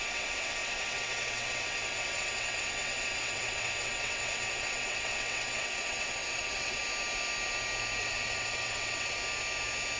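Handheld craft heat gun running steadily on high heat, a constant rush of blown air with a steady fan whine.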